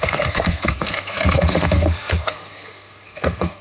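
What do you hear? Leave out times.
Typing on a computer keyboard.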